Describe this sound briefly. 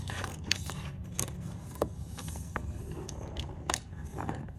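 Irregular crunching and crinkling clicks over a steady low rumble.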